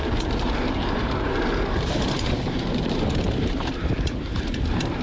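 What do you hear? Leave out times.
Mountain bike riding fast along a dirt singletrack: a steady rumble of tyres on dirt and wind buffeting the camera microphone, with frequent clicks and rattles from the bike over bumps.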